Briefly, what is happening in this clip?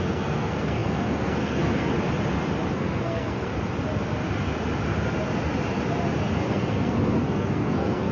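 Steady jet-engine noise of airliners on the airfield, from a landed airliner taxiing along the runway.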